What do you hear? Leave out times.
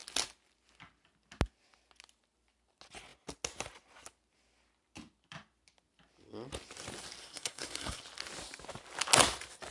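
Cardboard box packaging being pulled open by hand: crinkling and tearing of tape and wrapping with scattered knocks.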